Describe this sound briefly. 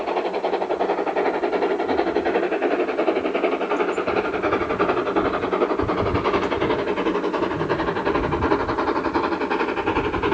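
A steam-hauled train running, a continuous dense rumble and rattle that grows slowly louder.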